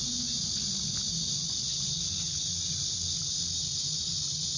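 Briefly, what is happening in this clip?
Steady shrill insect chorus, a continuous high-pitched buzzing hiss.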